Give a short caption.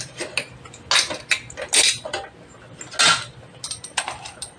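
A plastic lamp receptacle, wires and a screwdriver being handled and fitted on a wiring board: scattered clicks, taps and light clatter.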